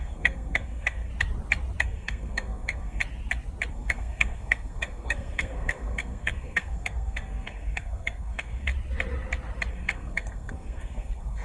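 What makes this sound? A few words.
monkey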